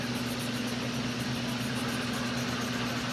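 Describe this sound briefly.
Coloured pencil scratching on sketchbook paper as a drawing is coloured in, with a couple of brief louder strokes, over a steady low hum.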